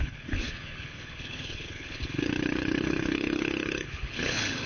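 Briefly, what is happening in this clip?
Dirt bike engine revving up and down again and again as it is ridden over rough ground, with clatter and knocks from the bike.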